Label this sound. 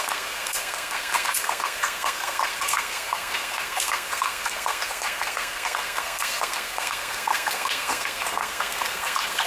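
clicking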